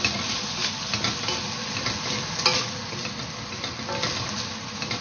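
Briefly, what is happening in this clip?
Fried rice sizzling in a stainless steel wok while a wooden spatula stirs and scrapes it around the pan, giving a steady hiss broken by frequent short scraping clicks.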